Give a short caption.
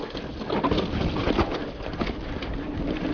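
Rockrider AM100 hardtail mountain bike riding fast down a dirt trail covered in dry leaves: wind rushes over the action-camera microphone, tyres crunch through leaves and dirt, and the frame rattles and knocks over bumps.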